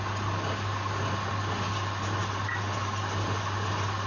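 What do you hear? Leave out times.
Wood lathe running steadily with a spindle turning on it: a constant low electric-motor hum under the whir of the spinning machine.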